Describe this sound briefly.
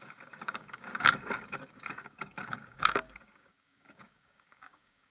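Air rushing past a hang glider's wing-mounted camera in flight, with a rapid clatter of sharp clicks as the camera and glider frame rattle. The rushing and clicks thin out as the glider slows close to the ground.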